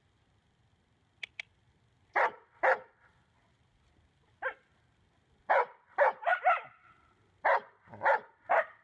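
A dog barking: about ten short, loud barks, a few spaced ones at first, then quicker runs of barks in the second half.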